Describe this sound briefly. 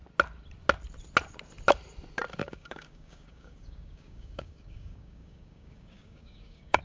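Wood being chopped with a hand-held blade.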